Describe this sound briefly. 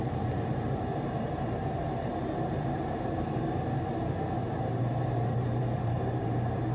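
Large hydraulic freight elevator travelling, heard from inside the car: a steady hum from its hydraulic power unit.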